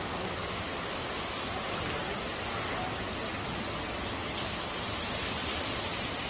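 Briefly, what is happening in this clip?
Rushing river water: a steady, even hiss with no breaks.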